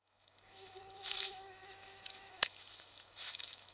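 A mosquito's thin, steady wingbeat whine close to the microphone, held for about two seconds and then cut off by a sharp click.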